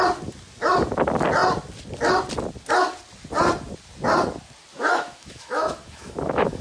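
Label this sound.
dog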